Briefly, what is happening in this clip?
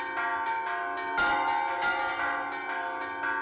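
Church bells pealing continuously, struck in quick, uneven succession so that their ringing tones overlap.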